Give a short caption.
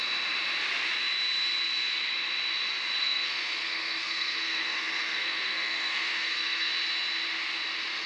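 Jet aircraft turbine running steadily: a loud, constant high whine over a lower steady hum and rushing noise, with no change in pitch.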